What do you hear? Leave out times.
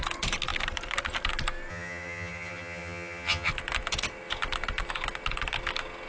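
Keys of a vintage Compaq computer keyboard clacking in three bursts of fast typing.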